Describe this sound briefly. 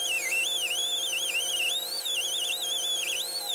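Small handheld electric grinder grinding on the steel strap mount of a truck frame. Its high whine wavers in pitch as it bears into the metal.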